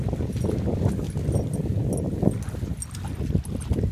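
Dogs splashing and wading through a shallow muddy puddle, irregular sloshing paw-falls in the water.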